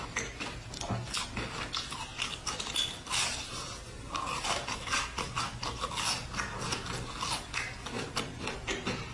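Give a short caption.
Close-up eating of a round biscuit sandwich with a dark crumbly filling, heard through a clip-on microphone: bites and chewing that make a dense run of short, sharp crunches.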